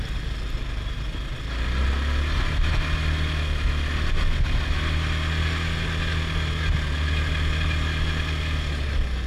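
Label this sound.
quad engine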